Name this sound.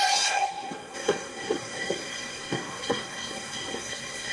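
steam train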